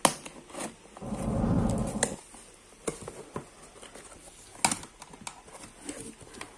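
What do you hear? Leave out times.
Packing tape being pulled and torn off a cardboard box.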